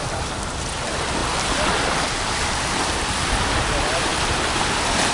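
Wind buffeting the microphone, a steady low rumble over the rushing wash of small waves at the shore.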